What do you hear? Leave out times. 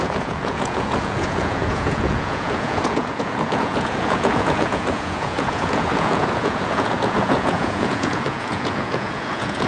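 Road traffic running across a railroad grade crossing, with a steady rush of passing cars.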